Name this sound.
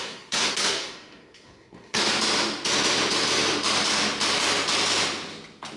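airsoft pistol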